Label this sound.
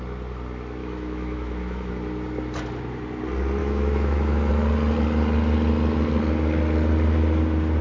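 diesel railcar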